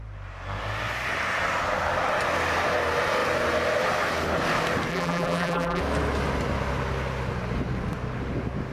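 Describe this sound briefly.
Off-road vehicle engine running at low revs.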